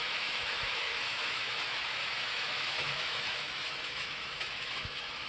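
Model train running on its layout track: a steady hissing roll with a few faint low knocks.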